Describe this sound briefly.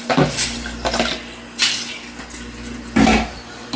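Garlic and onion sizzling in oil in a pan.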